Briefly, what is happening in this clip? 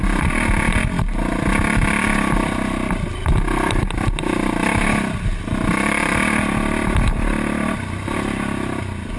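Off-road dirt bike engine, heard from a helmet-mounted camera, revving up and falling back over and over as it rides a bumpy dirt trail, with many sharp knocks and clatter from the rough ground and wind rumble on the microphone.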